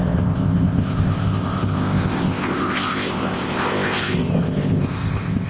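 A small engine running steadily, with a rushing noise that swells about two and a half to three and a half seconds in.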